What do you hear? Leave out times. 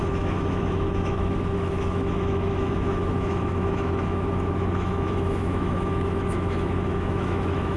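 Boeing C-17 Globemaster III's four turbofan engines running at low power as the jet rolls along the runway.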